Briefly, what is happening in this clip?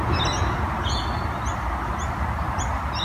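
Small birds chirping in short, repeated high calls over a steady low background rumble.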